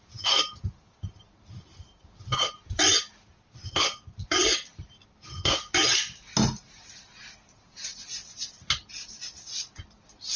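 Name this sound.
kitchen knife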